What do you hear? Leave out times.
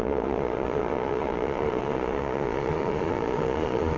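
Downtown Line MRT train, a Bombardier Movia, running through a tunnel, heard from inside the car.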